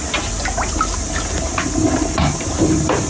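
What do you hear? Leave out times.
Rice paper steamer in use: a steady low rumble with watery, steamy noise, and scattered clicks and knocks as the ladle handles batter against the pot and steaming surface.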